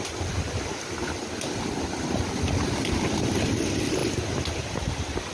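Wind rumbling on a handheld phone's microphone while walking, with scattered light footsteps on a paved path.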